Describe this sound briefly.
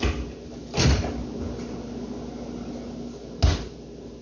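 Countertop blender motor running.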